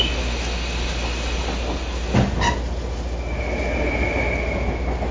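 Steady low hum inside a standing Taiwan Railway EMU700 electric commuter train. A high, steady door buzzer cuts off just as the sound begins, and a sharp knock comes about two seconds in, with a lighter one just after.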